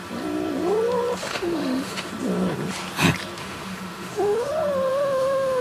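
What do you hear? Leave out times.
A cat giving several low, wavering yowls.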